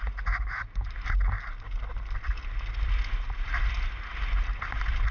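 Downhill mountain bike rolling fast over a dirt trail, heard from a helmet camera: wind buffeting the microphone, steady tyre noise on the dirt, and a few sharp rattles from the bike over bumps.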